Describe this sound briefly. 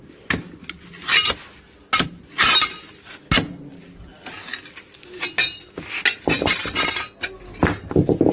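Metal garden hoe chopping into soil and clearing weeds.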